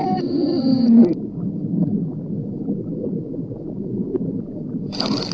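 Necrophonic sound-bank audio played in reverse: a continuous jumble of chopped, garbled voice-like fragments. A longer pitched, wavering sound rises out of it from about half a second to just under one and a half seconds in, loudest at its end, and a brief shrill burst comes near the end.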